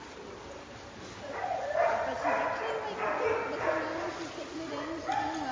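Dog yipping and whining in a run of high, wavering calls that starts about one and a half seconds in.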